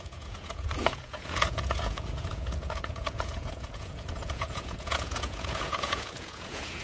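Kick scooter's small hard wheels rolling over rough, cracked asphalt: a steady low rumble with scattered clicks and rattles.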